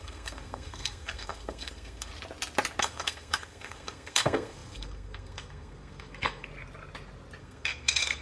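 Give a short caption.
Kitchen cooking sounds: scattered clinks and knocks of utensils against frying pans and dishes.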